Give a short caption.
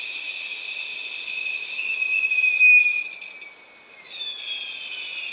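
High-frequency high-voltage supply driving a xenon plasma tube: a steady high-pitched whine of several tones over a hiss.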